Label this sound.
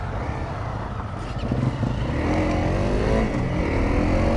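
motorcycle engine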